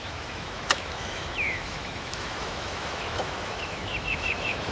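Steady background hiss with a single sharp click about a second in and a few faint, short high chirps, one falling and later a quick row of about five.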